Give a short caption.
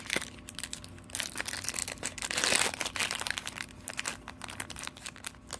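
Foil wrapper of a Pokémon TCG XY booster pack being torn open and crinkled by hand, with irregular crackling throughout.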